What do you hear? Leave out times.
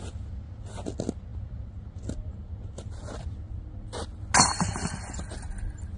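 Footsteps crunching and scraping on crusted snow, a scattering of short crunches.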